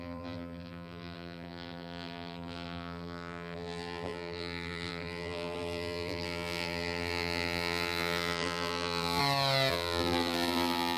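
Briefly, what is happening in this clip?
Giant-scale RC model airplane's single-cylinder two-stroke gas engine and propeller at high throttle as the plane flies around, the note rising and falling in pitch with its manoeuvres.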